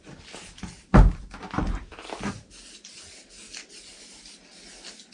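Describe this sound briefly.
Workshop handling of the old hydraulic jack's parts.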